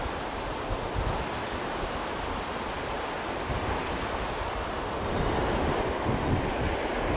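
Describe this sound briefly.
Surf washing onto the beach with strong wind buffeting the microphone in a low rumble.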